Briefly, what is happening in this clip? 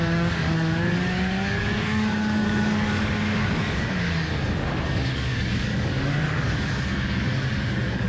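1975 Arctic Cat Panther 440 snowmobile's two-stroke engine running while riding, its pitch rising and falling repeatedly with the throttle.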